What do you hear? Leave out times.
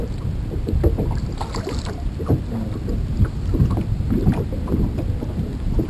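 Lake water lapping against a fiberglass bass boat's hull, with wind on the microphone and small knocks and rattles of gear on the deck while a bass is landed in a net.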